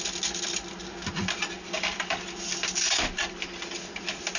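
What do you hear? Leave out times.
Hard plastic RC car body and chassis being handled and set down on a work table: scattered rubbing and clicking with a handful of sharp knocks, over a steady low hum.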